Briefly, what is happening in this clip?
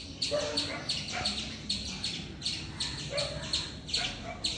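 Indian palm squirrel giving its alarm call.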